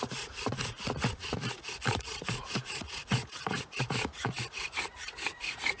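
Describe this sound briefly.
Bow drill at work: a sage spindle grinding in a sage hearth board, driven back and forth by the bow in a fast, even rhythm of wood-on-wood rubbing strokes. The friction is building hot wood dust (punk) toward a coal.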